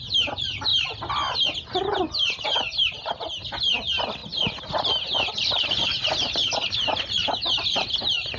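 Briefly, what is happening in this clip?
A brood of young chicks peeping continuously, many short, high, falling peeps overlapping one another, with a hen clucking lower now and then underneath.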